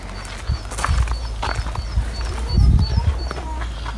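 Footsteps with wind rumbling on the microphone while walking outdoors, with a louder thump about three seconds in. Behind them a small bird repeats a faint short high call about three times a second.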